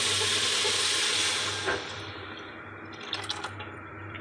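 Green chillies frying in hot oil in a metal pot sizzle as the yellow kadhi mixture is poured in; the sizzle dies away over about two seconds as the liquid covers the oil. A sharp clink about two seconds in and a few light clinks follow.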